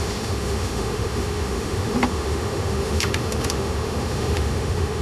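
Honeybees humming steadily around an open hive, with a few short sharp clicks of a metal hive tool working a frame, loudest about three seconds in.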